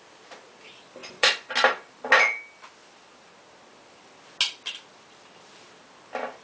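Short clinks and knocks of hard objects handled on a table: a quick run between about a half and two and a half seconds in, one leaving a brief ringing tone, then a few single knocks near the end.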